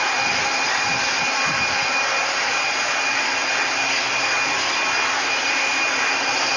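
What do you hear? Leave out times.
Large 890 kW diesel generator set running at speed.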